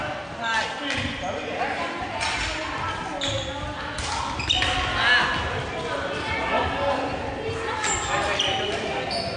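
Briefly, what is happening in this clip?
Badminton play in a large, echoing gymnasium.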